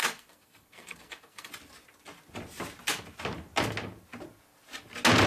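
Plywood cut-out panel being worked out of a jigsaw-cut opening in a plywood sheet, with a series of wooden knocks and scrapes. The loudest thud comes about five seconds in, as the panel drops back into the opening.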